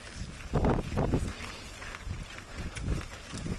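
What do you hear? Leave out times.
Mountain bike riding over a dirt trail, heard as wind buffeting the camera microphone together with rolling trail noise, surging unevenly in gusts.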